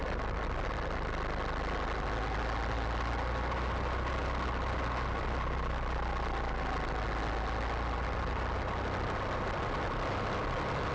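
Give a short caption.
Go-kart engines running, their pitch slowly rising and falling.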